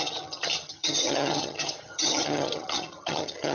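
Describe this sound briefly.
Metal spatula scraping and clinking against a steel kadhai as it stirs pieces of cinnamon bark roasting in a little oil.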